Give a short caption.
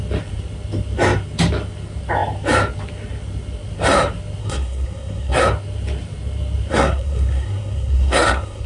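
A man breathing hard with effort during a floor leg-raise exercise.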